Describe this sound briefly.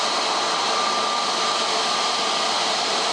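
Turbofan engines of an Airbus A320-family airliner running at low power as it taxis: a steady rush with a high whine held at an even pitch.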